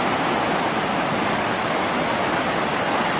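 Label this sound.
creek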